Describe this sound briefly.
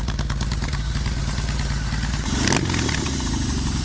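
BMW R18's 1802 cc boxer twin running through a handmade 2-into-2 full-system exhaust with spiral-baffle mufflers.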